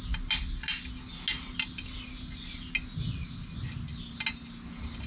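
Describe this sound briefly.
Light metallic clicks and clinks of drum-brake parts being handled: a brake shoe, its return springs and small hardware knocking together, at irregular moments, with a couple of louder knocks early on.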